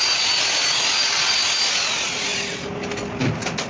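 Handheld rotary power tool working in a valve seat bore of a diesel cylinder head, running with a steady high whine, then spinning down about two seconds in. Two sharp knocks follow near the end.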